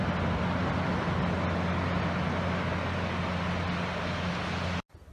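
Boat engine running with a steady low drone over the broad wash of surf; it cuts off abruptly near the end.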